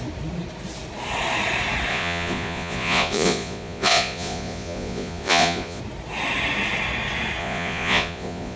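Sanchin kata: two long, forced hissing breaths by the karate student. Between them come three sharp smacks of the examiner striking the student's tensed bare body to test the stance.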